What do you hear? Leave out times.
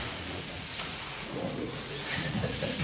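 A man's low, indistinct voice sounds, with audible breathing.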